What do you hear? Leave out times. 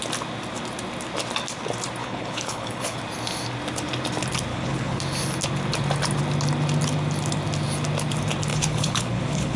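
A pug eating a banana from a hand: wet chewing, licking and lip-smacking, many short sharp smacks and clicks.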